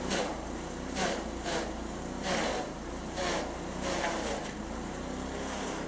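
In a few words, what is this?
forage chopper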